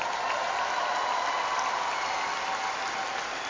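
A large audience applauding steadily in a big arena, an even wash of many hands clapping. A faint steady tone runs underneath and fades out near the end.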